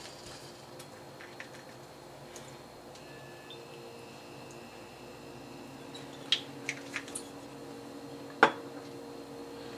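Light glass taps and clinks from a small bitters bottle and shot glasses being handled: a few quick taps about six and a half seconds in, then one sharper clink near nine seconds, over a faint steady hum.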